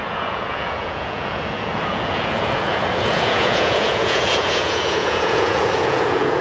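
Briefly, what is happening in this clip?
Airbus A380-861's four Engine Alliance GP7200 turbofans on final approach.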